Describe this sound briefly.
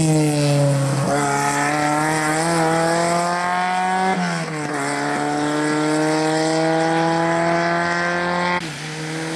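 Rally car engines revving hard under full acceleration as cars drive one after another along a tarmac stage, the pitch climbing steadily and dropping sharply at each gear change, several times.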